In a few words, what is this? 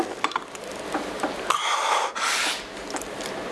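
breathing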